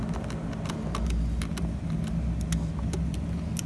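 Scattered light clicks and ticks of wires being pushed into a circuit board's screw terminal block, over a steady low mechanical hum.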